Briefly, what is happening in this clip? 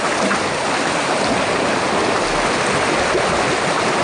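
Sea waves washing and breaking against shore rocks.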